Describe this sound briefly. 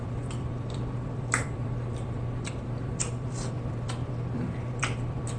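Close-up eating sounds of crab meat: irregular wet clicks and smacks of chewing and handling, a few louder than the rest, over a steady low hum.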